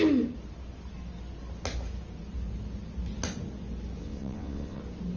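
A woman's brief vocal sound at the start, then a metal fork clicking twice against a ceramic plate as she eats, over a steady low hum.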